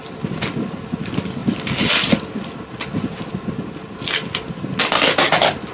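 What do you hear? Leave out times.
Brown packing tape and plastic wrap being slit with a blade and ripped off a long cardboard parcel.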